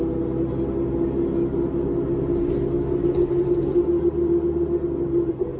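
Cummins ISL diesel engine and driveline of a 2005 New Flyer D40LF city bus under way, heard inside the rear of the cabin: a steady hum with a held whine over a low rumble. The low rumble eases off near the end.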